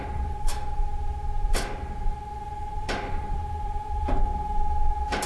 Test of sirens and karma, Smíchov
Favourite sound of test of siren, crackling of gas stove called karma and fidley in still very cold noon in February.
Prague, Czech Republic, February 2011